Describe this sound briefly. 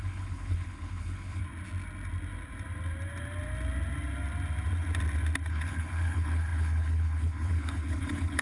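Golf cart driving along a paved road, heard from a camera mounted on the cart: a steady low rumble of wind buffeting the microphone and the cart's running noise.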